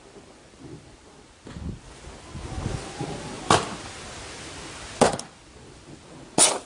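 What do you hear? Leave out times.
Paintball pistol shots: a handful of sharp single pops at irregular intervals.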